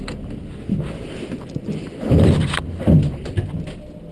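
A steel door being handled and passed through: scattered knocks and clunks, with the loudest, a scraping clunk of about half a second, some two and a half seconds in and a smaller thud soon after.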